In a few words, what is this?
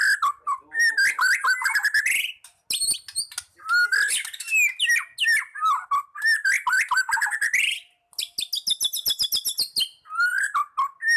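shama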